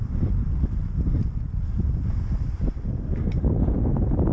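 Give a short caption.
Heavy wind rushing over the microphone of a camera on a Norco Aurum downhill mountain bike at speed, with tyre noise on the dirt trail. There are occasional sharp clatters from the bike over rough ground.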